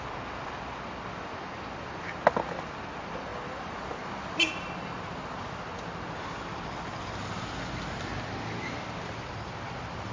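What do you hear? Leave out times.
Steady street traffic noise, broken by a few sharp clacks of a skateboard knocking on a stone ledge.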